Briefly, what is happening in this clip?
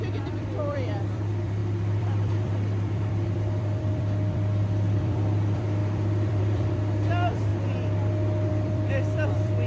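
Several people chatting close by over a loud, steady low hum.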